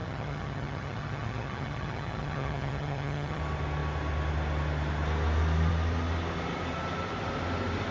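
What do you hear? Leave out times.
KiHa 48 diesel railcar approaching slowly and drawing past, its diesel engine running with a low steady hum and a faint wheel whine, growing louder as it nears.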